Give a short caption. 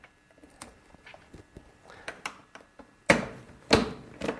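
35mm film splicer worked by hand: small clicks and rustles of film and tape.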